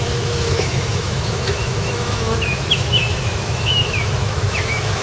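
Honeybees buzzing around an open hive in a steady low hum.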